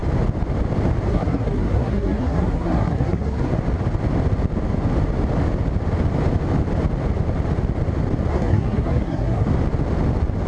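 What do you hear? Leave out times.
Phoenix bass boat running at speed: a steady rush of outboard motor, hull on the water and wind buffeting the microphone, with no letup.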